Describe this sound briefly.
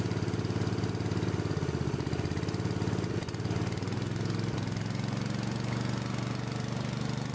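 Honda GX160 single-cylinder engine on a portable air compressor, running on propane: it sputters in a few short, uneven bursts.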